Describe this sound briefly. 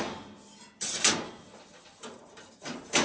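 Sauna stones knocking and clacking against each other and against the metal stone cage of a sauna heater as they are set in place by hand around the heating elements. The clatter comes in several bursts of clicks with short pauses between them.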